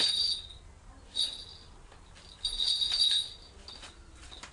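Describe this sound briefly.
Falconry bells on a Harris hawk jingling in four short bursts of high, clear ringing with sharp clicks.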